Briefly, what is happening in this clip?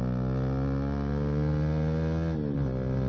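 Bajaj Pulsar NS200's single-cylinder engine accelerating hard through an open exhaust with the dB killer removed.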